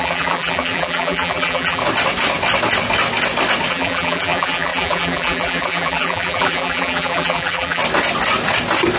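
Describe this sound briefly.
Chelsea ship's bell clock ticking rapidly and evenly from its balance-wheel escapement, the movement running.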